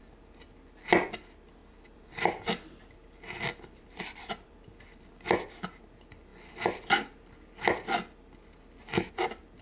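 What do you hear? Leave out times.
Chef's knife slicing fresh ginger on a wooden chopping board.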